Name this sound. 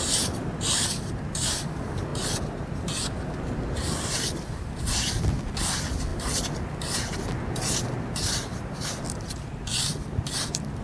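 spatula scraping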